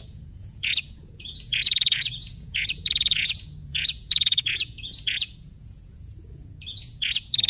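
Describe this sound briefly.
Female prenjak (ashy tailorbird) calling in quick bursts of sharp, high chirps. The bursts are separated by short pauses.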